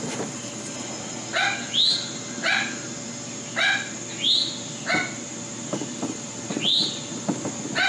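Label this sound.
animal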